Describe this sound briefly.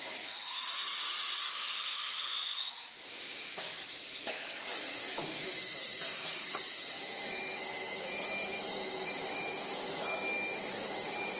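ATC CNC router running: a steady whirring hiss.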